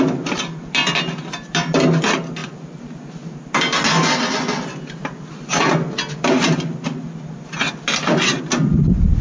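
Steel sheet-metal tray being fitted into a welded steel tube frame: metal clanking and scraping in about six bursts as the tight-fitting plate is pushed and worked into place. A low rumble sets in near the end.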